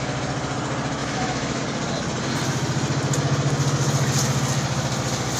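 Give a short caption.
A steady engine-like hum, running without a break.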